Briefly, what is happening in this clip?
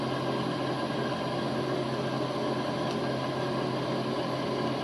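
Vertical milling machine running with its spindle turning, a small cutter feeding slowly down into a small part on fine feed. A steady motor hum.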